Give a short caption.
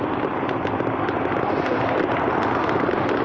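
Steady rush of wind and road noise on the microphone of a bicycle riding along a highway shoulder, with constant crackling all through it and passing car traffic.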